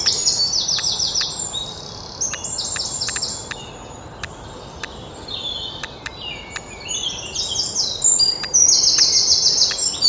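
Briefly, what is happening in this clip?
Birds singing in bouts of rapid, high trills.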